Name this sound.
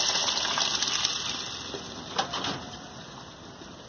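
frying food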